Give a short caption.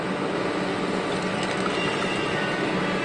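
Hot milk tea poured from a steel saucepan through a mesh tea strainer into a cup, over a steady background hum.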